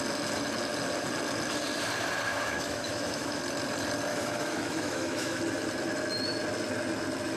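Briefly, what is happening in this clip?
A belt-driven wood lathe runs with a steady hum while a hand chisel cuts and scrapes a spinning wooden rolling-pin piece.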